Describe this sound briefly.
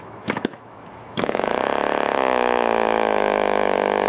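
1947 HP Series I 3.5 cc spark-ignition model aero engine turning a 10x5 wooden propeller: a few sharp clicks as the prop is flicked.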